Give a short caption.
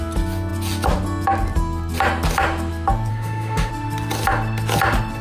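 A chef's knife chopping an onion on a wooden cutting board: a series of sharp, irregularly spaced knocks, about eight of them.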